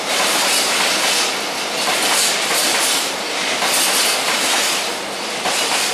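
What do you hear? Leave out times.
Freight train of covered wagons rolling through at speed, its wheels clacking over rail joints in an uneven rhythm.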